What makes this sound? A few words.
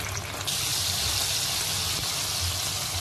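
frying oil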